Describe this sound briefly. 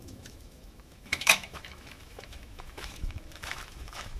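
Footsteps crossing a metal grate at a swing-gate boot-cleaning station, with several sharp clacks.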